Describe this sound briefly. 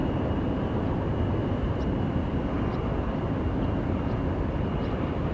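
Airbus A320 jet engines at takeoff power as the airliner accelerates down the runway.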